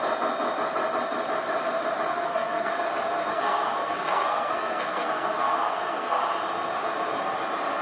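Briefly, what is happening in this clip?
Sound decoder (QSI Magnum) in an O-scale Santa Fe 2-10-4 steam locomotive model playing a Santa Fe steam whistle: two long blasts.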